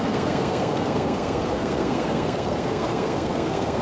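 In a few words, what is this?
river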